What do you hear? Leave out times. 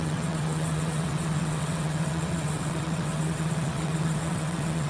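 Crane engine running steadily while hoisting a chiller.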